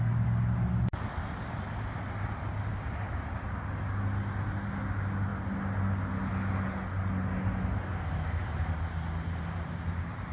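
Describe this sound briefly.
Steady low hum of vehicle engines with road traffic noise.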